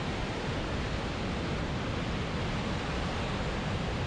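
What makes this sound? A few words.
waterfall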